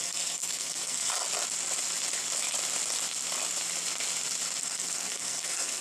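Mayo-slathered bread and a slice of smoked turkey sizzling steadily on a griddle set to 325, with fine crackles throughout. A brief, louder crackly rustle comes about a second in.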